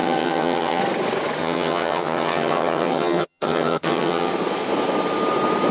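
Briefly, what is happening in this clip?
Bell 430 twin-turbine helicopter heard from inside the cockpit on final approach to land: steady rotor and engine noise with a steady turbine whine.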